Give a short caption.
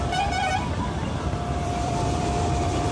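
Combine harvester running.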